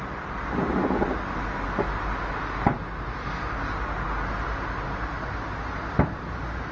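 Fireworks bursting in the distance: two sharp bangs, about two and a half seconds in and again a little past six, with a fainter pop near the end, over a steady wash of outdoor background noise.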